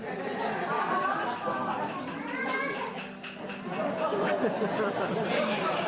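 Several people's voices chattering at once in a large hall, with no single clear speaker.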